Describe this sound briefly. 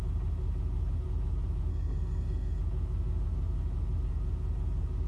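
Car engine idling, a steady low rumble heard from inside the cabin.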